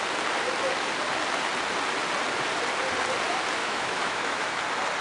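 Heavy rain falling steadily on streets and roofs, an even hiss.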